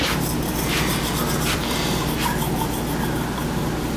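A manual toothbrush scrubbing teeth: a quick, irregular series of short scratchy strokes that thin out after about two seconds, over a faint steady low hum.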